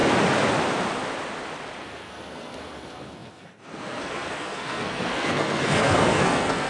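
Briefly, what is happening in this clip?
Ocean waves breaking on a shore.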